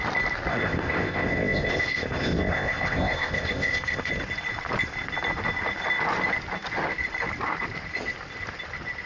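Mountain bike riding fast down a rough dirt singletrack: a steady rumble of tyres and rushing air, broken by irregular knocks and rattles of the bike over bumps and roots.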